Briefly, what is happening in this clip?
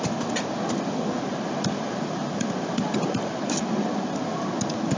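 Computer keyboard keys being typed, a dozen or so sharp clicks at irregular, unhurried spacing, over a steady background hiss.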